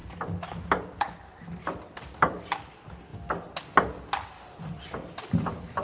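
Table tennis rally: the ball clicks sharply off the table and the bats in quick alternation, about three hits a second.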